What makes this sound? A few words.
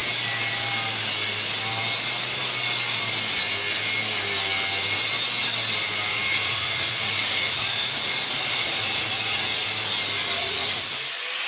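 angle grinder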